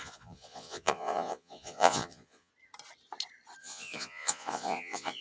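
Handling noise: a scatter of sharp clicks and knocks with rubbing and rustling, the phone brushing against car seat fabric, and a few short squeaks in the second half.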